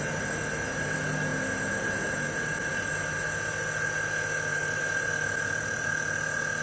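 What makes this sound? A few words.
wood lathe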